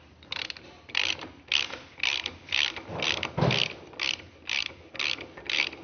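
Ratchet wrench clicking in short back-and-forth strokes, about three clicks a second, as a modified spanner socket turns the axle nut on a John Deere 4300 front axle housing: the socket, ground down to fit, is biting and the nut is turning.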